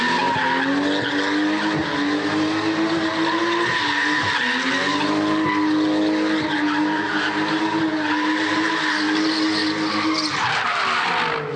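Drift car engine held at high revs, its pitch rising and dipping with the throttle, over the screech of tires skidding sideways. Near the end the engine note falls away as the car comes off the throttle.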